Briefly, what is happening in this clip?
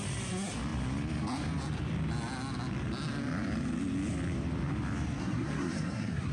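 Several motocross dirt bikes running hard on the track at once, their engines overlapping and rising and falling in pitch as riders open the throttle and shift.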